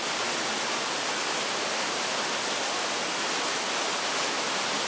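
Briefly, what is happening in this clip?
Fukiware Falls, a broad curtain of water pouring over a rock ledge, making a loud, steady rush of falling water.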